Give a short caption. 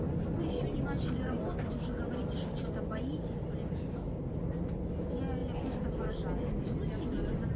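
Interior of a commuter train car in motion: a continuous rumble and running hum from the train, with passengers' voices over it in the first part.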